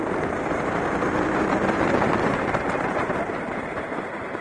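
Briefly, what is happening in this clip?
Rental kart engine running hard, heard onboard, its pitch sliding down and back up as the kart lifts and accelerates through the corners.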